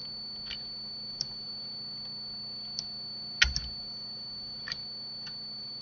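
Scattered clicks of a computer mouse and keyboard, about half a dozen, with one louder double click and a low thump a little past halfway. A steady low hum and a faint high whine run underneath.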